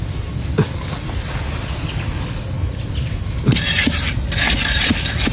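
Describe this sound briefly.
Digging in dry, sandy soil.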